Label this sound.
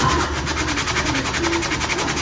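rubbing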